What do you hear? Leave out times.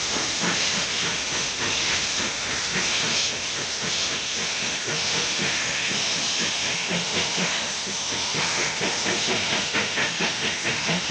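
Two coupled South African Railways steam locomotives working with their cylinder cocks open: a steady hiss of escaping steam.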